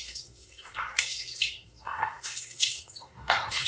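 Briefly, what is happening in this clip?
Water splashing in irregular short bursts as a baby monkey is washed by hand.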